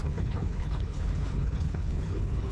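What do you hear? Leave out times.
A 4x4 off-road vehicle driving slowly along a rough, narrow trail: a steady low engine drone with scattered knocks and rattles throughout.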